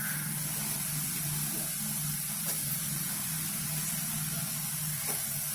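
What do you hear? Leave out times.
Urad dal and rice chakli dough deep-frying in hot oil in an iron kadai: a steady sizzle of bubbling oil with a few sharp pops.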